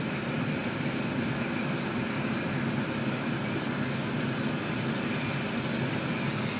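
Steady engine and road noise from a moving car, heard from inside the cabin.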